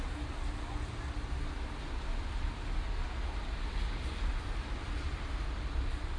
Löhrrondell, Herz-Jesu Kirche, Koblenz, Deutschland - Löhrrondell 5
Binaural recording of the square. Fifth of several recordings to describe the square acoustically. Here a homeless guy who is sitting in front of the church is starting a monologue. Rainy days, the sound of cars on the wet street. Sometimes you hear the rehearsal of an organ.